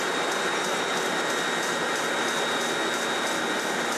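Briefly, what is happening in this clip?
Vertical bandsaw running, its carbide grit-edge blade cutting through a graphite block as the powered table feeds it, together with the steady rush of dust extraction.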